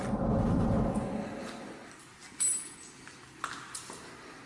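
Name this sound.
knocks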